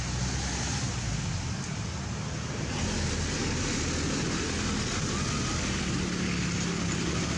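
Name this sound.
ambient noise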